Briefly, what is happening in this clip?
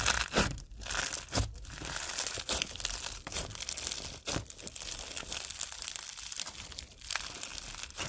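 Blue crunchy slime packed with small white beads, squeezed and stretched by hand, giving a dense, continuous run of crackles and pops with short lulls.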